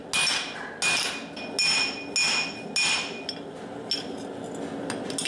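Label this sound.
hammer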